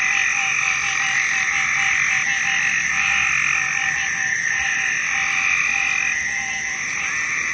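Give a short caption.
A continuous chorus of many frogs calling at once.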